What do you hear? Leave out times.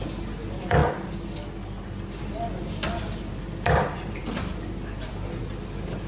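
Steel-tip darts thudding into a Winmau Blade 4 bristle dartboard.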